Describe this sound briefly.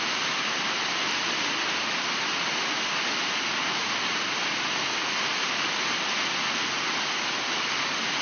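Steady rush of water from the Korbu waterfall, still falling beneath its shell of ice into the open pool below.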